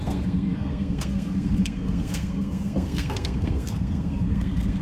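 Football field sideline ambience: a steady low rumble with scattered sharp knocks and clicks while a play runs, and the end of a referee's whistle in the first moment.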